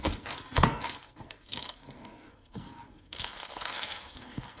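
Gloved hands patting and pressing a coarse dry rub onto a raw whole pork leg on a wire rack, with loose rub scattering onto the parchment-lined sheet pan. A few soft pats come near the start, then a longer spell of rubbing and rustling about three seconds in.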